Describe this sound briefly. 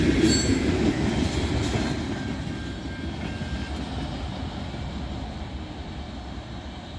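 Freight train's tank cars and boxcars rolling past at speed, steel wheels clattering over the rail joints in a steady rumble.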